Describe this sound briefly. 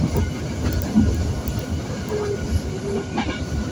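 Passenger train running at speed, heard from inside the carriage: a steady rumble of wheels on the track with a few brief knocks.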